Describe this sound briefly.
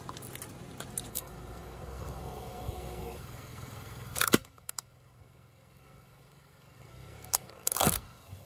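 A car's tyres slowly rolling over and crushing small objects on pavement.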